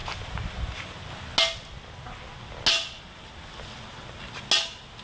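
Metal cooking pot struck three times, each sharp hit ringing briefly with a metallic tone.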